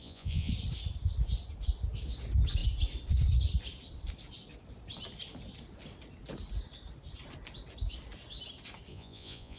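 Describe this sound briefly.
Small songbirds chirping and twittering in the background.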